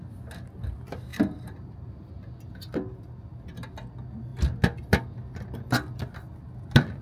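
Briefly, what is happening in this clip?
Stainless steel Oyster Tempo cooler being opened and closed: about eight sharp metallic clicks and knocks from the lid latch and lid, with glass bottles clinking as two are taken out.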